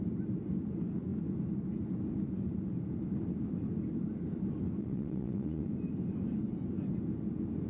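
Steady low drone inside the cabin of a Boeing 737-800 climbing out after takeoff: the CFM56 turbofan engines and airflow, heard from a rear seat.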